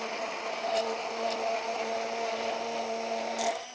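Electric immersion blender running in a tall plastic beaker, blending basil leaves into a sour-cream mixture: a steady motor hum that drops in level near the end.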